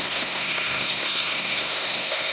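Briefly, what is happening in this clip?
Handheld power drill with a core bit grinding a test core out of a glued floor layer: a loud, steady grinding hiss with a faint motor hum underneath.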